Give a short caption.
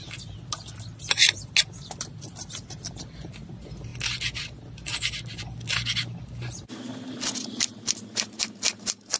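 Kitchen knife chopping on a wooden cutting board, slicing red chilli and ginger: irregular knocks of the blade against the board.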